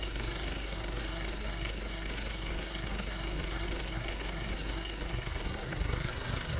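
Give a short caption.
Safari jeep engine idling steadily.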